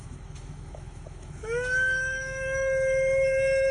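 A dog howling: one long, steady howl that rises in about two seconds in and is held at one pitch, over the low rumble of the car it is riding in.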